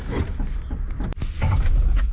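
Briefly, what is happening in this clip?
Clicks, knocks and rustling of someone settling into a Renault 4's driver's seat and fumbling at the wiring under the dashboard.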